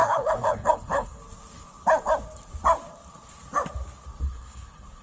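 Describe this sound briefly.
A small dog barking in short, sharp barks.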